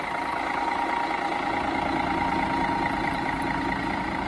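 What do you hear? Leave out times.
Mercedes-Benz Citaro O530 LE bus's 12-litre OM457 hla diesel idling with its air intake removed, so the turbocharger's whine is heard openly over the engine's idle.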